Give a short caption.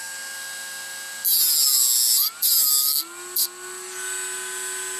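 A small electric power tool's motor spins up to a steady whine.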